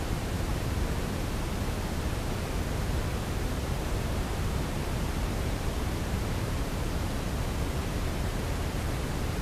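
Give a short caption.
Steady, even hiss of the recording's background noise, with no other sound.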